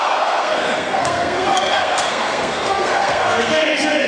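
Live game sound in a crowded gym: many spectators' voices chattering in a reverberant hall, with a few sharp basketball bounces on the hardwood floor.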